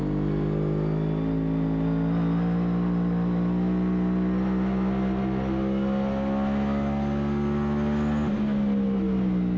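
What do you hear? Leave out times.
NASCAR Cup Series car's pushrod V8 heard from inside the car at racing speed.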